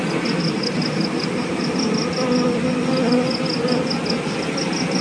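Steady low hum of a crowded western honeybee (Apis mellifera) colony in an open hive box, its frames densely covered with bees. Over it runs a high, even chirping pulsing about six or seven times a second.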